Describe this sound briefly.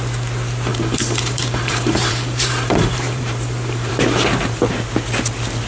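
Gloved hands working wires and crimp terminals onto a winch solenoid: scattered small clicks, taps and crinkly handling noise.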